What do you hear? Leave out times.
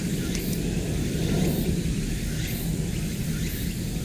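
Outdoor ambience.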